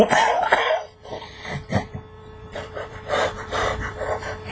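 A man gasping and breathing hard through his open mouth while eating, with a loud gasping outburst in the first second followed by short, irregular breaths.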